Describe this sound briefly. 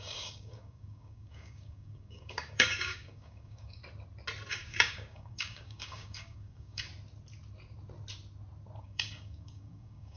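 Metal fork clinking and scraping against a plate of noodles, in a scattered series of short sharp clicks.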